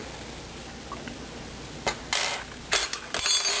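Handling noise from working the yarn close to the microphone: a brief rustle about two seconds in, then a light clink and a short scuffle near the end, over a steady low hum.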